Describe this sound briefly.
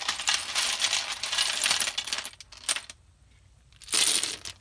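Handfuls of sikad-sikad conch shells clatter and clink against one another and the metal wok as they are dropped in, handful after handful.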